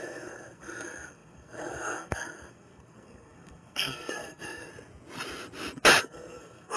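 Breath-like puffs and rustling close to a body-worn camera's microphone, coming every second or two, with one sharp, loud noise about five and a half seconds in.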